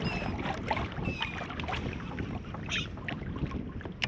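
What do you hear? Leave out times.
Wind on the microphone and water moving around a kayak hull.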